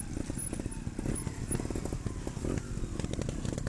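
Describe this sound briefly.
Trials motorcycle engine running at low revs, its pitch rising and falling with the throttle, with frequent short clicks and knocks as the bike rides a rough rut.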